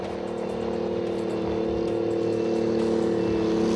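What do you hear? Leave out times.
Armoured military vehicle driving past.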